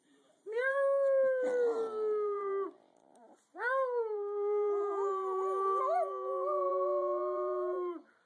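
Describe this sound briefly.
Small wire-haired terrier-type dog howling.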